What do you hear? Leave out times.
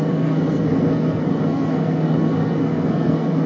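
Jet airliner cabin noise heard from a window seat over the engine: a steady engine rumble with a constant low hum while flying low over the city.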